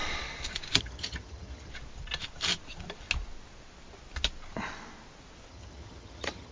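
Scattered light metallic clicks and taps of needle-nose pliers and small linkage parts being worked free of an Autolite 4100 carburetor body and handled on the bench.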